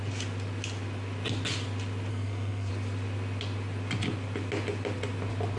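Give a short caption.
Small, scattered clicks and taps of fingers handling plastic parts and tiny screws while the relay module is fitted into a 3D-printed plastic case.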